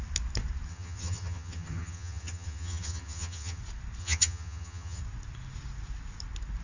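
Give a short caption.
Scissors snipping through denim: scattered faint clicks of the blades.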